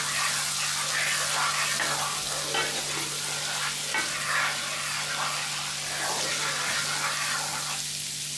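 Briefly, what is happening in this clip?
Butter sizzling as it melts and foams in a nonstick frying pan, with a wooden spatula knocking and scraping against the pan as it stirs.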